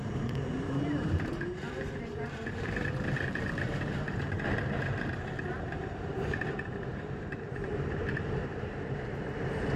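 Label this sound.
subway train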